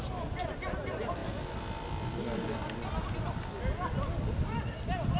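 Several voices of rugby players and sideline onlookers calling out at once, overlapping, with no single clear speaker.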